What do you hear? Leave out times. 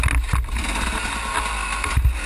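Enduro motorcycle engine running and revving unevenly in low gear as the bike crawls over loose rock, with frequent sharp knocks and clatter from the wheels and chassis striking stones.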